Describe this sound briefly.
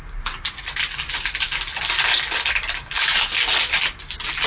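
A foil-wrapped trading card pack being torn open and its wrapper crinkled in the hands.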